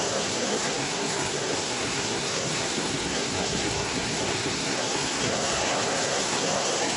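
Steady rush of a waterfall: an even, unbroken wash of falling water.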